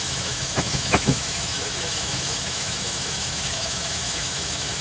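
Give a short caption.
Kitchen faucet running a steady stream into a sink while small metal hand-plane parts are rinsed under it by hand.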